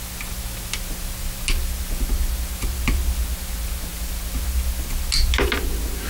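Small screwdriver tip working under a coin-cell backup battery in its holder on a camera circuit board, prying it out: a few faint scattered ticks, then a cluster of sharper clicks about five seconds in.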